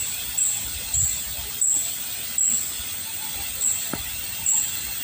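Outdoor insect ambience: a steady high-pitched drone with short high chirps repeating about every half second to second. There is a single faint click about three and a half seconds in.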